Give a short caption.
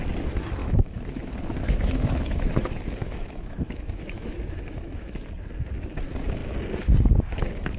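Mountain bike riding fast down rocky dirt singletrack: tyres crunching over gravel and stones, with frequent knocks and rattles from the bike over bumps and steady wind noise on the camera microphone.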